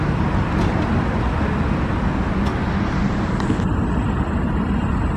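Steady outdoor background noise like passing road traffic, with a few faint clicks; the siren is not sounding.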